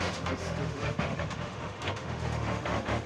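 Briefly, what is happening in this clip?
M35A2 6x6 truck's engine labouring under a full load of sugar cane as it crawls over a rocky dirt track, its pitch rising and falling with the throttle. Sharp knocks and clatter come from the body and wheels as it goes over the rocks.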